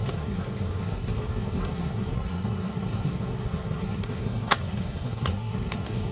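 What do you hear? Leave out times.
Airbus A330-300's Pratt & Whitney PW4000 turbofans running at taxi power, heard inside the cabin as a steady low rumble with a faint hum.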